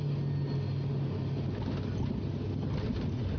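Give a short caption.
Cabin noise of an ATR 72 turboprop on landing: the engines and propellers drone steadily with a constant high whine.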